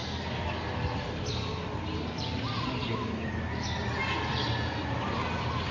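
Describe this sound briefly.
Birds chirping.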